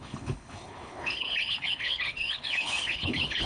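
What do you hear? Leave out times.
Boxer dog chewing a squeaky plush bird toy.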